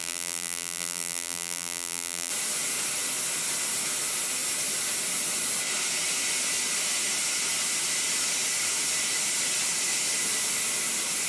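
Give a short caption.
Vertical band saw cutting lengthwise through a sal-wood plank, the blade in the timber giving a steady, loud, high-pitched noise.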